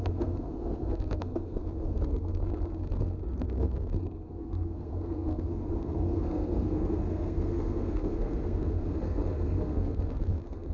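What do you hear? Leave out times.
Wind buffeting the microphone of a camera on a road bike ridden at racing speed: a steady low rumble together with the hum of tyres on the pavement, broken by many short clicks and rattles from the bike.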